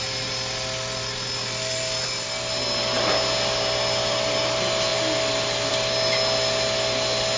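Electric hair clippers running with a steady buzz while cutting a toddler's hair, a little louder from about three seconds in.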